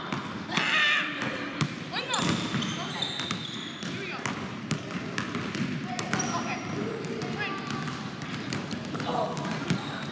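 Basketballs bouncing on a hardwood gym floor, many short sharp bounces scattered through, with voices in the gym.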